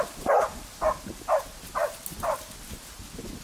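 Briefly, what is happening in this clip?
Bedlington terrier baying at a wild boar.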